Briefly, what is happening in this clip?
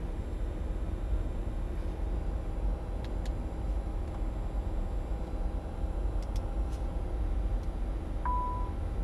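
Steady drone of the aircraft's running auxiliary power unit (APU), heard inside the cockpit, with several steady tones over a deep hum.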